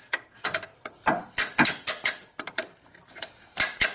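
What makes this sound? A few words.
ratchet wrench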